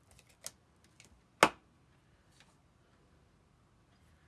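A few light clicks and taps from handling thin glassine paper and a small glue applicator on a craft mat, with one sharper click about one and a half seconds in.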